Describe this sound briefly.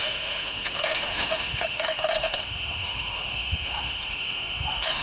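Steel canteen cup being handled: pulled from its canvas cover, with its wire handle unfolded. This makes a run of small metallic clinks and rattles.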